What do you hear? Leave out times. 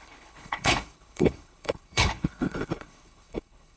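A string of separate clicks, clacks and knocks as an espresso machine's lever and a ceramic mug are handled on a kitchen counter.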